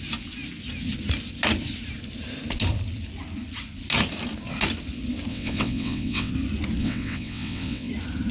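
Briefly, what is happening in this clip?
Sharp knocks of a hand tool striking concrete curb blocks and stones.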